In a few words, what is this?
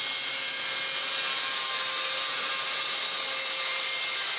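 chainsaw mill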